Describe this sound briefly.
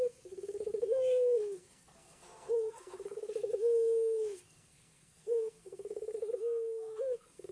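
Puter pelung, a domestic Barbary dove, cooing over and over.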